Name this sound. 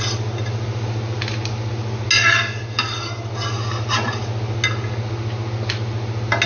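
spatula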